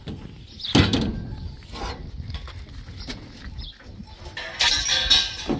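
A heavy knock about a second in, with a short ringing tail, then a few lighter knocks and a scraping, rustling noise near the end.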